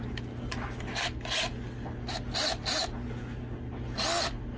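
Cordless drill with a wire wheel brush spun up in about five short trigger pulls, each briefly whirring up and winding down.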